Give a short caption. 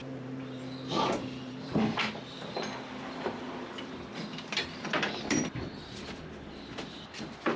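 Irregular knocks, clunks and short scrapes of hard objects being handled, about a dozen of varying loudness, over a faint steady low hum.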